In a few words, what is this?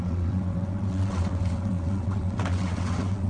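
excavator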